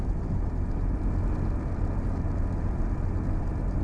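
Motorcycle on the move: its engine running steadily under a loud, even rush of wind over the microphone.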